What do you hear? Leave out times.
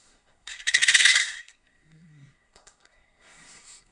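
Wooden sound cubes from a memory-matching game being shaken one at a time.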